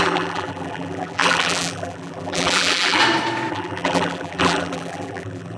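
Kitchen clatter of cookware being handled: a string of knocks and clanks, five in all, the loudest a longer rattle about two and a half seconds in, over a steady low hum.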